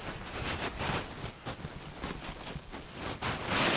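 Crinkly rustling of the nylon hammock windsock fabric over a low rumble of wind, with a louder rush of noise near the end.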